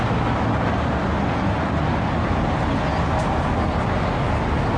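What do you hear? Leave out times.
Steady outdoor noise: wind buffeting the microphone at the bottom end over a distant hum of road traffic far below.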